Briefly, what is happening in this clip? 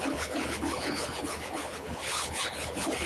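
Acrylic paint being scrubbed onto a stretched canvas by hand.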